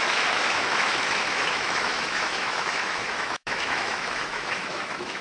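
Audience applauding steadily, broken by a split-second dropout a little past halfway, and tailing off slightly near the end.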